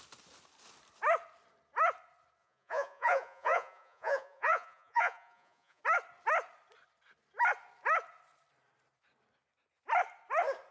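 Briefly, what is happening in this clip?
West Siberian Laika barking at a bear it has treed: sharp barks in quick runs of two to five, with short pauses between.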